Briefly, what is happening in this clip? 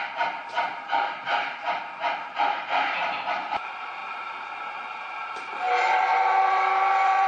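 Steam-locomotive sound from the Märklin H0 model of Union Pacific 844.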